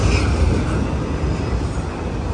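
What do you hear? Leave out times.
Double-stack intermodal well cars rolling past: a steady rumble of steel wheels on rail.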